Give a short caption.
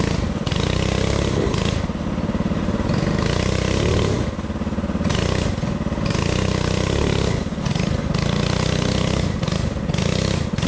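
Homemade fat-tire off-road motorcycle's engine running under load on a rocky trail climb, its note rising and falling with the throttle.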